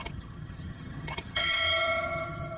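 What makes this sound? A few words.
bell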